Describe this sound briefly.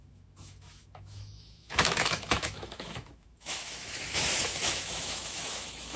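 Crinkly plastic snack bags rustling and crackling as they are handled and put away, with sharp clicks and taps. The sound comes in irregular bursts with quieter gaps between them.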